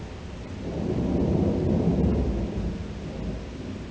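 Thunder rumbling, swelling about a second in and fading away about two seconds later, over steady rain.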